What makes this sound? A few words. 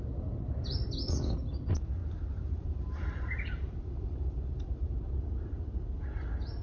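songbird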